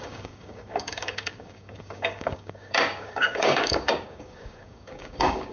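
Ratchet wrench with a 28 mm socket working loose the oil filter adapter on a lawn tractor engine. A quick run of ratchet clicks comes about half a second in, then several sharp metallic knocks from the tool.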